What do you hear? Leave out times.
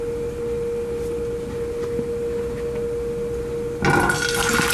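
Zucchini frying in hot oil in a pan.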